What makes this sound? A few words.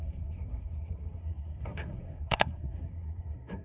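jack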